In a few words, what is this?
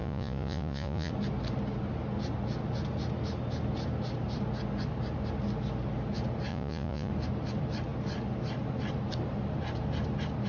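marker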